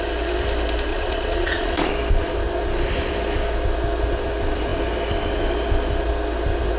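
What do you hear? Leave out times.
LaserStar jewelry laser welder humming steadily as it runs.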